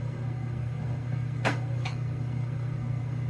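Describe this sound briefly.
Steady low background hum.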